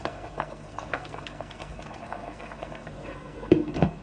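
A pot of soup boiling, bubbling and popping as it is stirred with a utensil. Near the end a glass pot lid is set on the pot with two sharp clanks.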